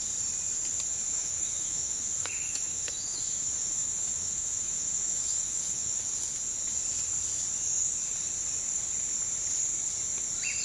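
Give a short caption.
Steady high-pitched drone of rainforest insects.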